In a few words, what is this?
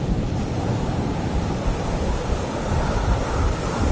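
ocean waves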